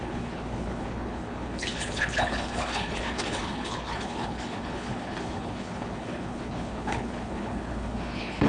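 Pickling vinegar poured into a glass measuring cup: a steady trickle of liquid that starts about two seconds in and runs until near the end. A few sharp knocks follow near the end.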